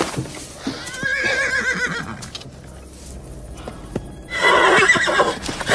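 A horse whinnying twice: a wavering whinny about half a second in, then a louder one near the end, with hooves knocking on the ground.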